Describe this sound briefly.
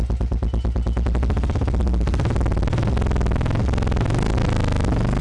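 Royal Enfield Bullet 350 single-cylinder engine running through a black aftermarket silencer packed with ceramic wool, recorded close to the tailpipe.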